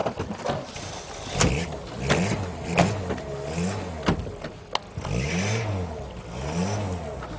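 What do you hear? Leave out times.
A car engine revving up and down over and over.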